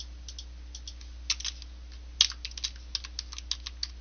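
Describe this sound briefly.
Typing on a computer keyboard: irregular light keystrokes with a few louder taps, over a steady low electrical hum.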